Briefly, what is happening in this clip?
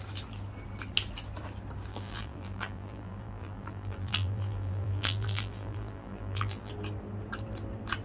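Close-miked biting, chewing and crunching of a crispy deep-fried chicken leg quarter.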